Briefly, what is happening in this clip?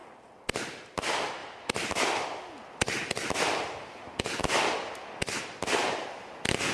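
A 200-gram consumer firework cake firing its shots in quick succession.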